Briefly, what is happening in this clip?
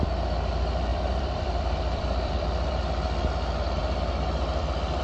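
John Deere 7810 tractor's 8.1-litre six-cylinder diesel engine running steadily under load, pulling a five-furrow plough through hard soil.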